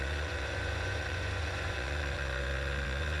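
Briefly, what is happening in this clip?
Paramotor engine and propeller running steadily in flight, with wind rumbling on the microphone.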